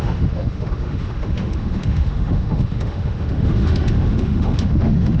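Wind buffeting the microphone as a heavy, fluttering rumble that grows louder about two-thirds of the way in, with scattered light clicks and taps over it.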